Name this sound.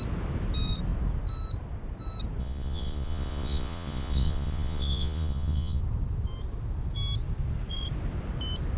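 variometer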